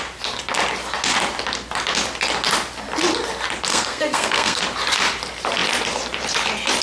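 Young children's tap shoes clicking irregularly on a wooden floor as they walk, several taps a second.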